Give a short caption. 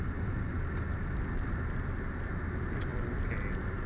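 Steady road and engine noise inside the cabin of a moving car: an even low rumble that holds level throughout.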